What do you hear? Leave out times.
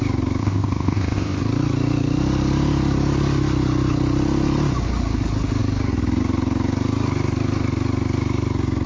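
Yamaha YFZ450 sport ATV's single-cylinder four-stroke engine running hard while riding, its pitch climbing and falling off several times as the throttle is opened and closed.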